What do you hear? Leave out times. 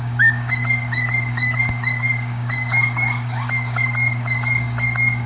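Cockatiel whistling.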